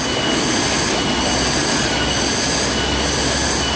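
Swollen river rushing steadily, with a thin, steady high-pitched whine over it.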